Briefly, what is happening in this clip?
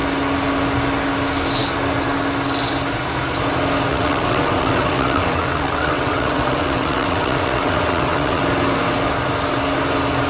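Bridgeport vertical milling machine running on a variable frequency drive.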